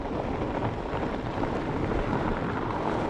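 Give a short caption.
Fat bike riding along a trail: a steady rumble of wide knobby tyres and rattling bike.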